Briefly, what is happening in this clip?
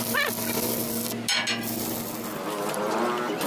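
Steel parts clanking and being struck as a brace is knocked into place on a loader bucket.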